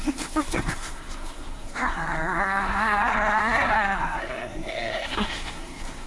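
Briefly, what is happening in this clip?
Mostly near silence.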